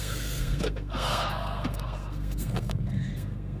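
A person breathing out hard twice in the first second and a half, over the steady low hum of a car idling.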